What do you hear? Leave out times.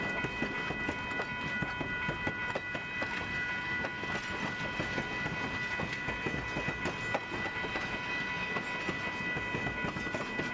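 Heritage passenger coaches rolling past on the rails, wheels clattering over the track, with a steady high-pitched tone throughout.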